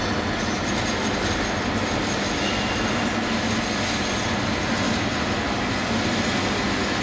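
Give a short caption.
Train running through a station, heard from on board: a steady rumble of wheels on rail with a constant low hum underneath.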